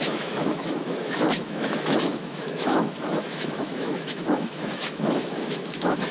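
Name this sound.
footsteps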